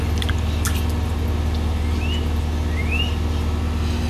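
Steady low hum of a running outdoor air-conditioner condenser unit. A bird gives two short chirps that rise and fall about halfway through, and there are a couple of light clicks near the start.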